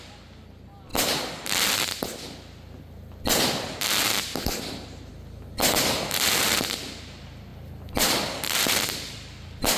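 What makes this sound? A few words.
fireworks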